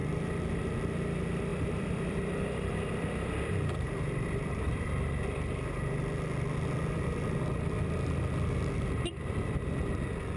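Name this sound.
motorcycle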